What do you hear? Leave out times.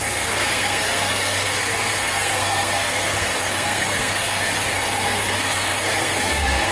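Band sawmill running steadily and sawing a teak log, a constant mechanical drone with a steady whine from the blade.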